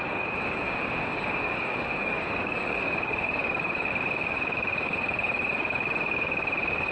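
A steady, high-pitched insect trill, cricket-like and rapidly pulsing, over a faint even hiss. It grows louder about two and a half seconds in.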